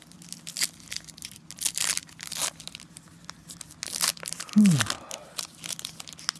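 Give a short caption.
Foil trading-card pack wrappers being torn open and crinkled by hand: a run of sharp crackles and tears.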